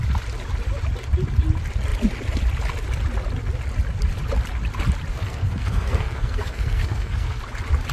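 Small waves lapping and trickling against the shoreline rocks, over a steady low rumble, with scattered small clicks and splashes.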